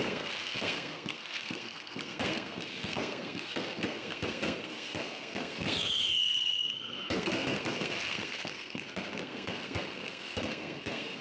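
Fireworks display: a rapid, irregular string of bangs and crackling from aerial shells. About halfway through, a firework's high whistle drops a little in pitch and holds for about a second and a half.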